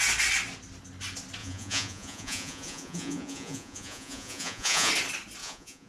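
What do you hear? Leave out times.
Metal clanks and knocks of bicycles being handled in a workshop: a bicycle wheeled about and set into a repair stand. About five sharp knocks are spread through.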